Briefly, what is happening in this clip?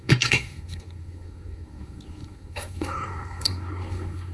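Rapid plastic clicks and taps from inking a clear acrylic stamp block on a small ink pad in a plastic case and pressing it onto a paper tag.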